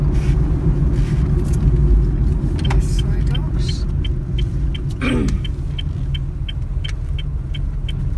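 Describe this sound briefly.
Steady low road rumble inside a moving car's cabin.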